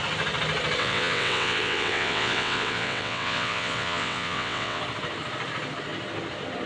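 Ride inside a moving toto, a battery-powered e-rickshaw: a steady, fast rattle of its open metal frame and body, with road and wind noise.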